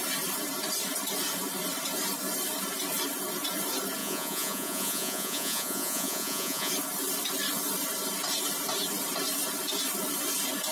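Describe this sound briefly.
Stir-frying in a wok: a metal spatula repeatedly scrapes and knocks against the pan as fried tofu and vegetables are tossed, over a steady sizzle.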